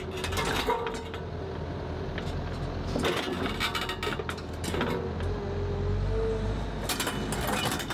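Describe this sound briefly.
Komatsu HB215LC hybrid excavator running, its engine and hydraulics making a steady low hum with a whine that wavers in pitch as the boom and grab move. Repeated clanks and knocks come from the grab attachment working among the rocks.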